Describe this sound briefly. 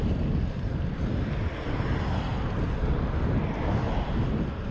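Wind buffeting the microphone of a camera riding along on a moving bicycle: a steady, dull rush of wind noise.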